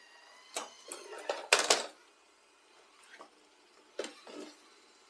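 Eufy X10 Pro Omni robot vacuum crossing a door sill by way of a ramp: a faint steady whine from its motors, broken by a series of knocks and clatters as its wheels and body bump over the edge. The loudest clatter comes about one and a half seconds in, with smaller knocks later on.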